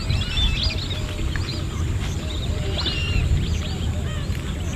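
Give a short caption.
Many small birds chirping and calling in short, scattered chirps, over a steady low rumble and a faint high steady hiss.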